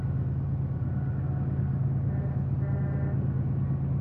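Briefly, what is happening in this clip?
GE ET44C4 diesel-electric locomotives with GEVO-12 engines working as they pull a freight train: a steady low engine drone with a set of humming tones, growing gradually louder as the train draws closer.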